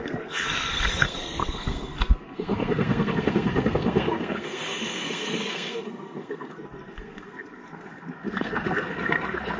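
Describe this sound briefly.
Scuba diver breathing through a regulator underwater: a hiss on each inhalation alternating with the bubbling of exhaled air, about six slow breaths.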